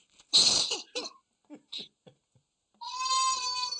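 Men laughing: a loud breathy burst of laughter about half a second in, short bits of laughter after it, and a long high-pitched laugh held on one pitch near the end.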